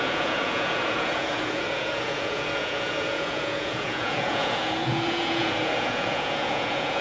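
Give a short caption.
Handheld hair dryer blowing steadily on a section of long hair wrapped around a round brush.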